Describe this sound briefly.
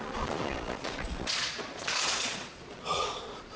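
Flies buzzing.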